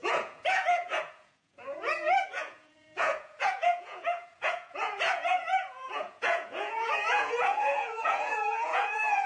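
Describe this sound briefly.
Two huskies barking and howling at each other.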